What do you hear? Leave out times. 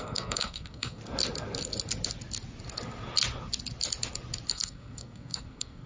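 Steel snake rake being worked in and out of a small Lockwood 30mm padlock's keyway: quick, irregular sharp clicks of the pick against the pin stacks, with some scraping.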